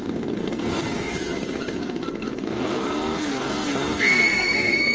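Chainsaw running with a fast rattle, revving up and down about three seconds in. A steady high-pitched tone joins near the end.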